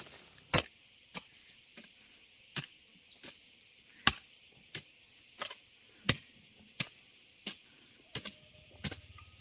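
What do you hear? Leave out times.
Steady chopping.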